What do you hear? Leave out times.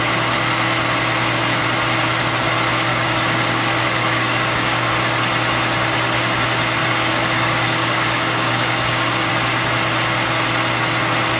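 Metal lathe running steadily with a low hum while turning a black Delrin bar.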